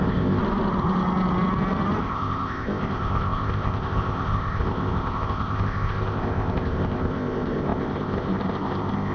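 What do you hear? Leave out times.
KZ shifter kart's 125cc two-stroke engine at racing speed, heard from the driver's seat, its pitch climbing in short sweeps through the gears and dropping away as the kart slows, over and over.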